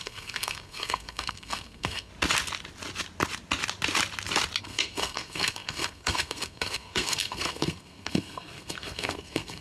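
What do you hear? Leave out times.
Fluffy slime being squeezed, stretched and folded by hand, giving irregular wet crackles and popping clicks as air pockets burst.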